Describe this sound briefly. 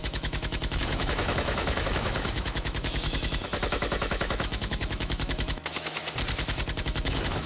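Rapid automatic gunfire: long volleys of shots fired in quick succession, dense and loud, with a few short lulls between bursts.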